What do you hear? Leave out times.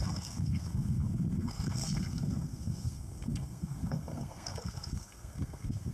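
Canoe being paddled through choppy water: paddle strokes and water splashing and slapping against the hull.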